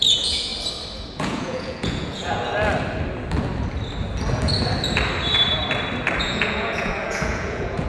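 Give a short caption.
Basketball game in a large sports hall: the ball bouncing on the court, short high squeaks of sneakers on the floor, and players' voices calling out.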